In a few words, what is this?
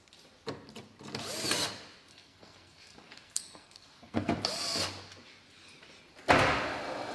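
cordless drill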